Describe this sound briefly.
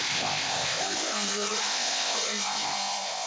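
Stihl two-stroke chainsaw cutting into a wooden block.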